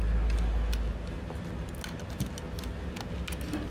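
Small, irregular plastic clicks and handling noise from a Hasbro Battle Blade Bumblebee Deluxe Class Transformers figure as its doors are worked open by hand, with a low rumble of handling in about the first second.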